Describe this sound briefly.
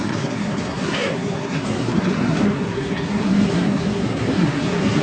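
Inside an RTS transit bus.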